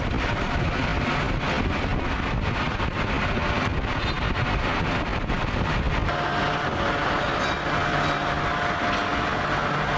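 Steady, loud industrial roar on a steel continuous-casting floor, with no breaks. About five and a half seconds in, a steady hum with a held tone joins it.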